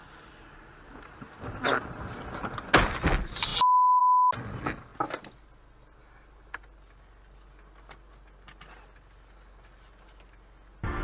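Car collision picked up by a dash cam on a snowy road: low road noise, then a run of loud bangs and crunches about two seconds in, a short steady censor beep that blanks the sound for under a second, and a few more knocks before a low steady hum once the car has stopped.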